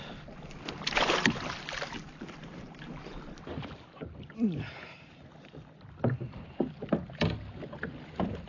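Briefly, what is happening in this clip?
A bass splashing as it is lifted from the water into a kayak.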